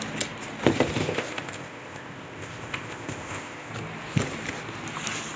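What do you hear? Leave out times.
Hands handling a taped cardboard box.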